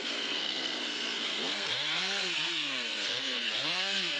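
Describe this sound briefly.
Stihl MS 391 two-stroke chainsaw cutting limbs off a felled hardwood tree.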